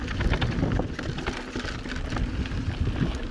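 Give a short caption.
Wind rushing over the camera microphone and tyres rumbling on dirt as a mountain bike is ridden fast down singletrack, with scattered knocks and rattles from the bike over rough ground.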